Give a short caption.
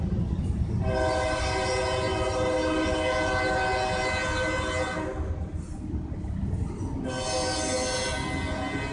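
Kansas City Southern de México freight train rolling past, its cars rumbling by. Over this a locomotive air horn sounds a chord in four long blasts separated by short breaks.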